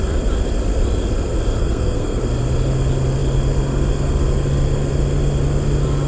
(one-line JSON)
{"title": "台中都會公園, Taichung City - city ambient", "date": "2017-10-09 19:47:00", "description": "Insects sound, Traffic sound, City environment sound, Firecrackers and fireworks, Binaural recordings, Sony PCM D100+ Soundman OKM II", "latitude": "24.21", "longitude": "120.60", "altitude": "296", "timezone": "Asia/Taipei"}